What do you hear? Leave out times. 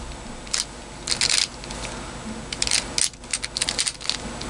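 Layers of a plastic 3x3 speedcube, a Magic Friends cube, being turned by hand in quick bursts: rapid clicking and clacking of the plastic pieces, with short pauses between bursts.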